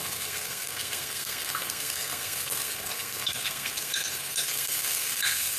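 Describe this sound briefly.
Onion masala sizzling in a frying pan as water-soaked red chilli paste is spooned in.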